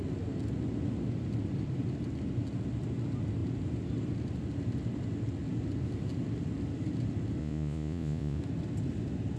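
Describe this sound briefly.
Steady low rumble of a jet airliner's cabin noise, engines and rushing air heard from a window seat during the climb after takeoff.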